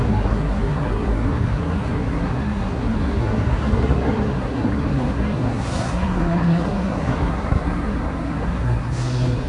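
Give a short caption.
Steady low rumble of a car running, heard from inside the cabin, with road and traffic noise around it.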